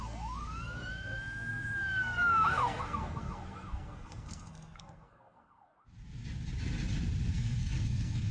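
An emergency vehicle siren over a low rumble. It sweeps fast in a yelp, about three rises and falls a second, switches to a long wail that climbs, holds and drops sharply, then goes back to the yelp and fades out about four and a half seconds in. After a short break, a steady rush of wind noise and low rumble from riding an electric skateboard along the road.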